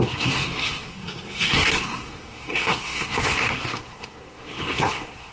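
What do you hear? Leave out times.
Pages of a paper magazine being flipped and turned by hand: about half a dozen short rustles of paper.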